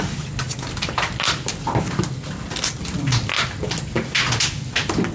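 Trading cards being handled and set down on a playmat: soft rustling and sliding with scattered sharp taps, the two loudest about one and three seconds in.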